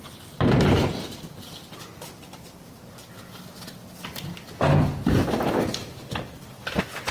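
A heavy wooden thud about half a second in, then a cluster of thuds and knocks about four and a half seconds in, with a few lighter knocks after: sheep knocking against the barn's wooden boards.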